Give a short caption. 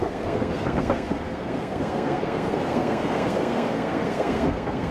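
Container freight train running through a station without stopping.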